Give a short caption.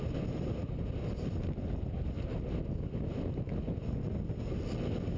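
Steady wind buffeting the microphone, mixed with the rumble of a Blokart land yacht's small wheels rolling over a dirt track, with a faint knock now and then.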